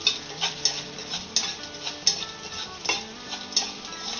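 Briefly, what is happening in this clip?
Gond (edible gum) pieces frying in hot ghee in a nonstick kadhai, sizzling as they puff up, while a slotted spatula stirs them with frequent sharp scrapes and taps against the pan.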